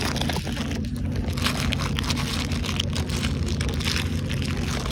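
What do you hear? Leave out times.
Clear plastic bag crinkling and rustling as it is handled close to the microphone, in irregular crackles.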